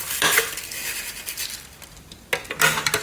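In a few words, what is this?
plastic case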